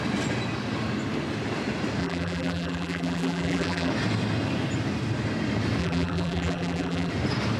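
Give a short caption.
Union Pacific double-stack intermodal train's well cars rolling past: a steady, loud rumble of steel wheels on the rails, with a few brief sharp sounds standing out now and then.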